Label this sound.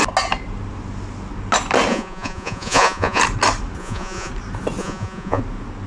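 plastic wrap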